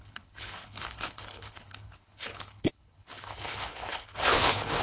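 Plastic packaging crinkling as small zip-lock bags of diamond painting drills are handled. Soft, scattered rustles give way about four seconds in to louder, denser crinkling as hands rummage in the clear plastic outer bag.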